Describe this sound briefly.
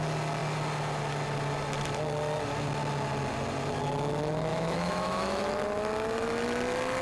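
Suzuki GSX-R1000 K1's inline-four engine, heard from an onboard camera at track speed.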